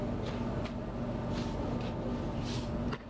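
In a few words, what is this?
vehicle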